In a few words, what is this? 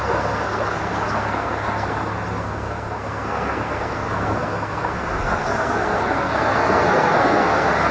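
wind and water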